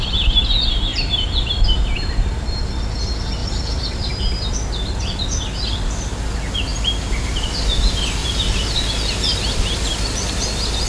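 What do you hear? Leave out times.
Songbirds chirping and trilling on and off over a steady low rumble of wind and outdoor background noise.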